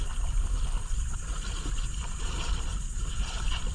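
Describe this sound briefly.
Water gurgling and lapping around a kayak.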